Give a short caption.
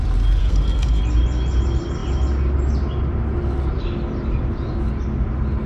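Small birds chirping: short, scattered chirps and brief trills throughout, over a steady low rumble.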